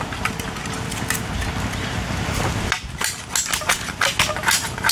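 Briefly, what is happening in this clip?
Bamboo being cut, scraped and handled with a knife: a run of sharp clicks, snaps and scrapes of blade on bamboo and bamboo strips knocking together. It comes in two busy spells.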